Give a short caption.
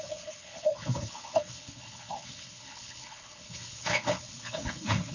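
Kitchen tap running into a stainless steel sink while dishes are rinsed, with intermittent clinks and knocks of crockery and cutlery.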